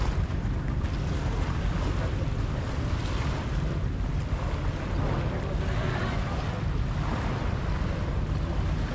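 Surf washing on a beach, swelling and easing, under wind buffeting the microphone.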